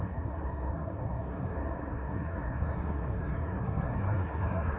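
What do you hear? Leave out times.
Twin-engine jet airliner on landing approach passing low overhead.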